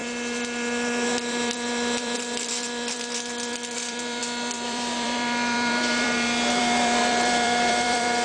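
Robotic MIG welding arc burning steadily on the steel of an excavator arm: a constant high buzz with a sizzling crackle, cutting off near the end.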